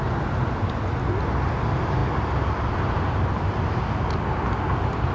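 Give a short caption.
Airbus A319 jet engines heard from a distance as a steady rumble and hiss while the airliner taxis.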